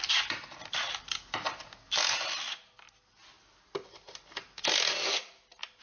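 Tools and metal parts clinking and knocking during work on a lawn mower as a belt cover is taken off, with two short harsh bursts, one about one and a half seconds in and one about four and a half seconds in.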